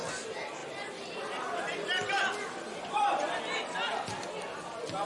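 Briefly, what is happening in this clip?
Several men's voices shouting and calling to one another across the pitch during open play in a football match, overlapping and unintelligible.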